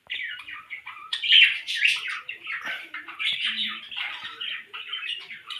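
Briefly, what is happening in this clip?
Pet parrots, a cockatiel and a budgie, chirping and chattering in a fast, nearly unbroken run of short high notes.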